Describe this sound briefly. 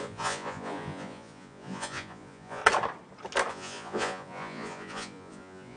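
Hard plastic dog puzzle feeder clicking and clattering in irregular knocks as a small dog paws at its top disc and noses its lidded compartments to get at the food.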